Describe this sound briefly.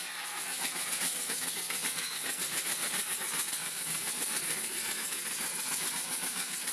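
TYS800 belt-driven wood shaving machine running steadily, a loud even mechanical din topped by a strong high hiss.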